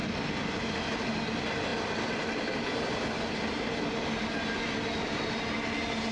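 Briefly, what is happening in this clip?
Empty steel coal hopper cars of a freight train rolling past, their wheels on the rail making a loud, steady rolling noise with faint steady tones above it and no break.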